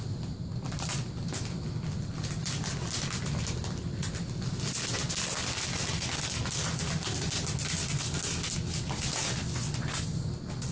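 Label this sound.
plastic sleeve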